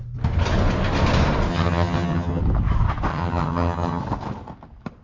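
Sectional garage door rolling open along its metal tracks, with a loud rattle for about four seconds, then a few clicks as it stops.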